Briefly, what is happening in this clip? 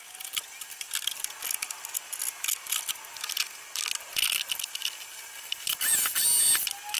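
Workbench handling noise: many quick, irregular clicks, clinks and rattles of tools and metal parts being handled while a circular saw is adjusted.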